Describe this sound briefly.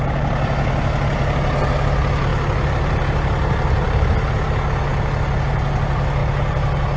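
Heavy diesel truck engine idling steadily.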